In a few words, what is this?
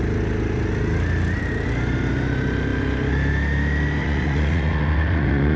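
ATV engine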